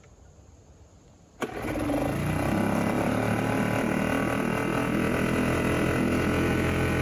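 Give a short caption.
Yamaha 2.5 hp four-stroke outboard being pull-started. A first pull of the starter cord doesn't catch.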